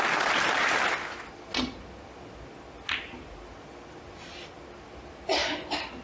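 Brief audience applause that fades within the first second or so, followed by two sharp clicks of snooker balls about a second and a half apart. A short, softer sound comes near the end.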